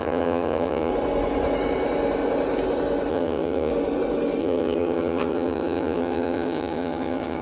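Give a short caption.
Simulated big-rig diesel engine sound from a GT Power multi-function sound unit in a Tamiya King Hauler RC truck, running steadily as the truck drives.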